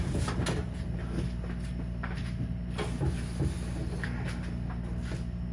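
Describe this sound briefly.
Hobie Pro Angler 12 plastic fishing kayak bumping and knocking against a truck-bed rack as it is slid in by hand. Scattered knocks.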